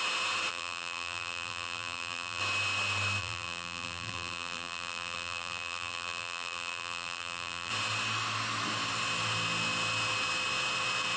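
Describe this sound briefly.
A few light clicks and knocks.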